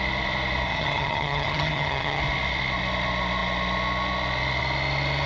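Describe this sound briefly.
Yamaha Tracer 900's three-cylinder engine running as the motorcycle rides along, its note rising and falling with the throttle.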